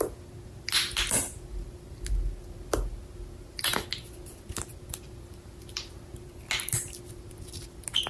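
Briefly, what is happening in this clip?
Scattered small clicks and short crackles of hands handling a glass nail polish bottle and a plastic lip gloss tube: caps twisting and pulling off, wands scraping and tapping. A faint steady hum runs beneath.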